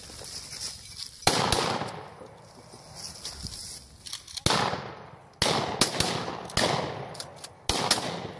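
A string of shotgun shots, about five, spaced a second or more apart, each echoing away. The hunters are shooting at a flushed upland game bird in flight.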